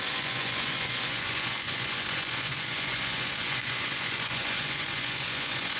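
MIG welding arc running on steel plate: a steady crackling sizzle.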